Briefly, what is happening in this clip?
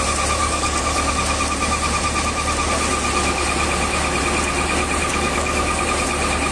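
ShaktiFarm multi-fan paddy thresher running steadily under load, driven by a Sonalika DI 42 RX tractor. The machine gives a constant high-pitched tone over the low run of the tractor's engine.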